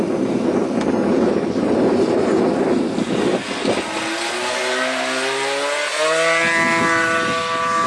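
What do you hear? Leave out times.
Radio-controlled model biplane's 15 cc O.S. engine running in flight: its pitch climbs as the throttle opens, holds steady.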